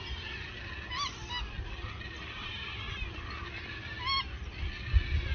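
A flock of geese honking: a constant chorus of distant calls, with clearer single honks about a second in and again around four seconds in. Near the end, low rumbling buffets on the microphone cover the calls.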